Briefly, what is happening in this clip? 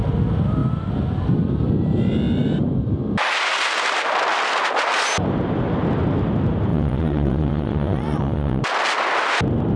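Wind buffeting the microphone and road rush while riding an electric skateboard at speed. The noise switches abruptly several times between a deep rumble and a thinner hiss.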